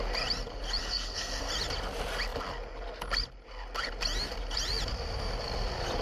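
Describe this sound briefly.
Radio-controlled buggy driving fast over brick paving, heard from a camera mounted on its chassis: the motor and gears whine in pitches that rise and fall with the throttle, over a steady rumble from the chassis and tyres on the bricks.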